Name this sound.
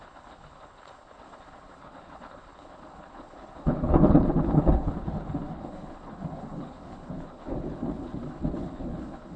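thunder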